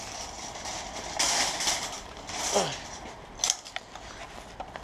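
Metal wire shopping cart rattling as it is rolled over pavement and pushed into a row of nested carts, with a sharp click a little past the middle as the coin lock on its handle is released.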